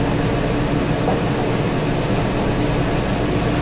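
Blackstone air fryer running: a steady whirring hiss with a faint hum.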